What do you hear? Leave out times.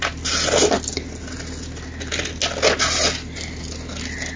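Scissors cutting through thin vellum by hand, with faint, irregular snips and short rasping cuts and the sheet crinkling as it is turned.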